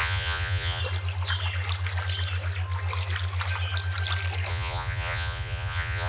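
River water trickling and lapping, a fine, crackly flow sound. Underneath it runs a steady low hum that pulses about six times a second.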